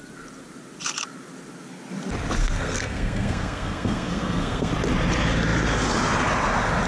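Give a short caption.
A vehicle passing on the road.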